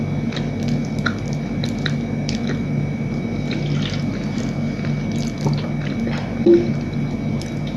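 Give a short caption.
Small sticky clicks and soft squishing of peanut-filled mochi being pulled apart and handled with the fingers, over a steady low hum. One louder knock comes late on.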